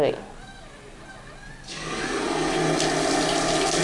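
Water from a scrub-sink tap running onto hands and forearms, starting about two seconds in and building to a steady rush. It is the plain-water rinse that washes the povidone-iodine scrub off after the first round of surgical hand scrubbing.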